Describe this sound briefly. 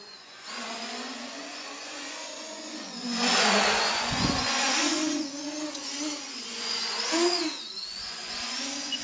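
Brushless motors and propellers of a 450-size quadcopter whining, the pitch rising and falling with the throttle as it flies.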